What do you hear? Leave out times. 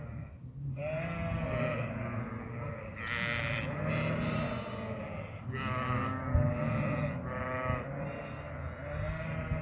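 A flock of sheep and lambs bleating almost without a break, many calls overlapping, some high-pitched and some deep.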